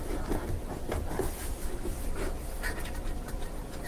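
Dell 2624 gigabit switch's metal case cover scraping and rubbing as hands slide it back to open it, with a few sharp clicks about a second in.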